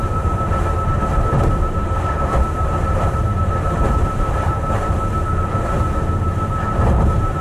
matiatia warf, Auckland
ferry engine and waves crashing on boat.
New Zealand, 1 October, 00:26